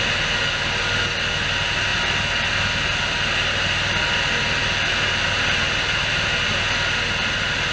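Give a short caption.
Orchard air-blast sprayer running while spraying oil: its fan blows in a loud, steady rush over the low drone of the engine driving it, with no change throughout.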